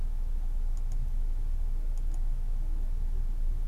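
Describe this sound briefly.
Computer mouse button clicking.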